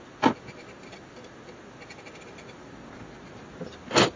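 Small handling knocks and scrapes on a workbench as a spray can and a metal record-changer chassis plate are handled: two light clicks at the start, then a sharp knock about four seconds in with a few smaller clicks after it.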